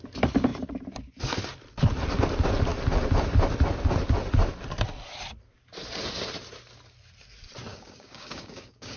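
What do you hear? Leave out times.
Packing peanuts being poured and pushed into a cardboard box around an item, a dry rustling and scraping.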